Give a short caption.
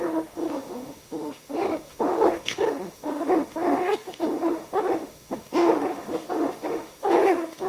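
Two puppies play-fighting, growling and grunting in rapid short bursts.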